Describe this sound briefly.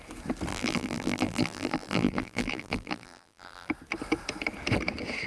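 Dogsled in deep snow: irregular crunches, creaks and knocks.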